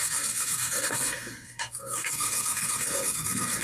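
A round cleaning tool scrubbed quickly back and forth inside a PVC pipe end in fast, even rasping strokes, cleaning the joint surface before priming and gluing. The scrubbing stops briefly with a click about one and a half seconds in, then starts again.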